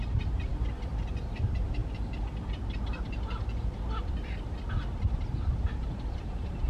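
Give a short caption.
Birds chirping in quick, high repeated notes.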